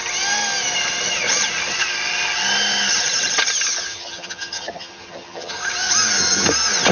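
Electric drill with a 3/16-inch bit boring through two overlapping sheet-steel body panels, with a high whine that wavers as the bit cuts. It runs for about four seconds, eases off, then runs again for a second hole from about five and a half seconds in until shortly before the end.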